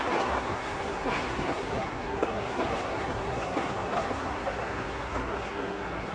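Hiroden 900-series vintage tram passing close by on street track: steady running noise of the car with irregular sharp clicks as its wheels cross rail joints.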